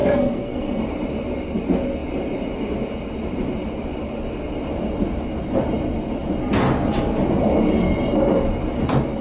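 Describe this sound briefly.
Passenger train running along the line: a steady rumble of wheels on rail, with a few sharp knocks as the wheels cross rail joints.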